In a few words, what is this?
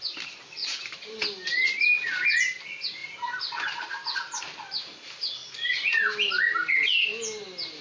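bird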